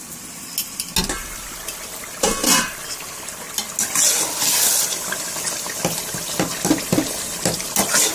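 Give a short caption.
Metal ladle stirring chopped tomatoes in an aluminium pot, clinking and scraping against the pot's side.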